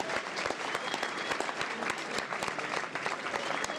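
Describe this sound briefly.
Audience applauding: many hands clapping at once in a dense, steady patter.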